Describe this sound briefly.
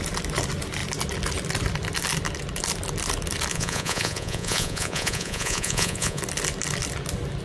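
Thin clear plastic bag crinkling and tearing as it is handled and cut open with scissors.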